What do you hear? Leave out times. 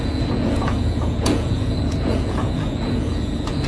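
Steady low mechanical rumble, with a few scattered sharp clicks and taps as a screwdriver works the screws of a tumble dryer's door-switch plate and the plate is pulled off.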